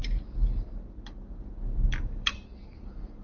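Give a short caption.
Scattered sharp little clicks and taps of metal tweezers and flex-cable connectors being unplugged from a MacBook Pro logic board, over a low rumble of handling.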